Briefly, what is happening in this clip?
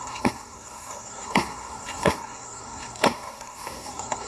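Zippo axe's small hatchet blade chopping side branches off a fallen tree.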